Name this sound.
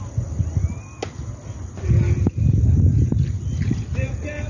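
wind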